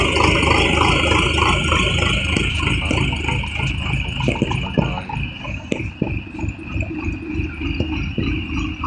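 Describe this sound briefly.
Belarus farm tractor's diesel engine running with a steady, rattly low beat.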